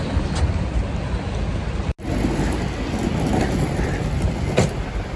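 Steady hiss of light rain on wet pavement, with a low rumble of outdoor noise. The sound cuts out for an instant about two seconds in, and there is a single sharp click about four and a half seconds in.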